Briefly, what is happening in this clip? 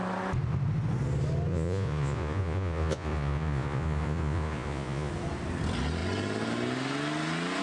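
Exhausts of modified cars accelerating away.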